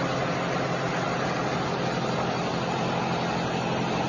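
Heavy vehicle engine running steadily, a constant noisy hum with no sudden knocks or bangs.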